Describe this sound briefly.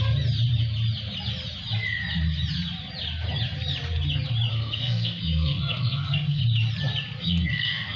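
Chickens clucking in the background.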